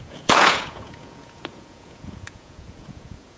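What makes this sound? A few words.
pistol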